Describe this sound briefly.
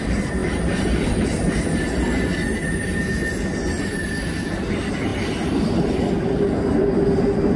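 Freight cars of a CN manifest train, tank cars and covered hoppers, rolling past on a curve over a steady rumble of steel wheels on rail. The wheels squeal against the rail in steady high tones that come and go.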